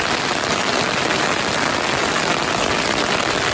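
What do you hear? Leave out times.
Steady rain falling on wet ground, plants and pavement: a constant, even patter of raindrops.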